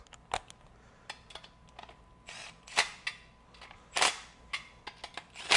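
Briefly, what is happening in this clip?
Milwaukee cordless impact tool running main-cap bolts down on a cast-iron LS engine block, in about seven short bursts, one per bolt, with brief pauses between them.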